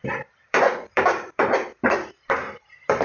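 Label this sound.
spatula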